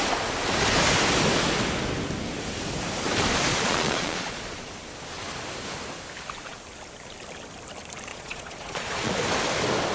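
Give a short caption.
Ocean surf washing onto a sandy beach, swelling and fading in long surges.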